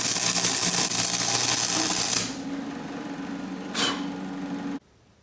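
A power tool running with a loud hiss and a steady motor hum for nearly three seconds, then dropping to a quieter steady hum with one short burst before cutting off abruptly near the end.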